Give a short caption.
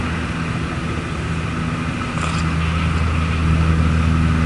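Octocopter's electric motors running steadily: a low hum with a fainter higher whine above it, its several tones swelling and fading slightly against each other.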